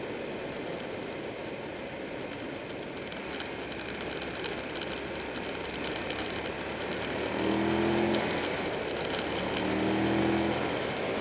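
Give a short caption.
Buell 1125R's V-twin engine under way, mostly buried under steady wind and road rush on the microphone.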